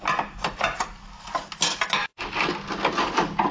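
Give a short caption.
Irregular clicks, knocks and clatter of hand work on car parts, with a faint low hum underneath for the first part.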